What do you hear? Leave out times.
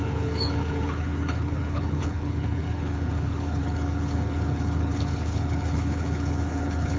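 Fraste drilling rig's engine and hydraulics running steadily while drilling a geothermal borehole. Its tone shifts slightly a couple of times, with a few faint clicks.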